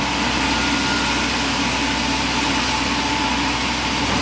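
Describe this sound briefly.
Sawmill band saw headrig running steadily: a continuous even machine drone with a steady hum and a hiss reaching high.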